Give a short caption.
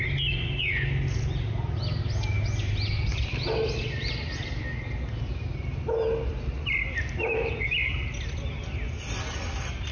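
Small birds chirping in repeated quick runs of notes over a low steady hum.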